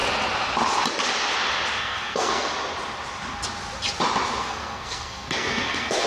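Tennis rally on an indoor hard court: sharp pops of the ball off racket strings and off the court, a second or two apart, over a steady background hiss.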